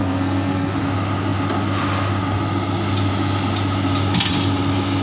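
Komatsu PC210 excavator's diesel engine running at a steady speed, with a single clank about four seconds in.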